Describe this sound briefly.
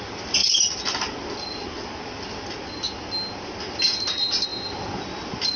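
A small metal bell on a budgerigar cage toy tinkling in short, light rings again and again as the birds move on the perches and swing, with a few brief, louder rustling bursts.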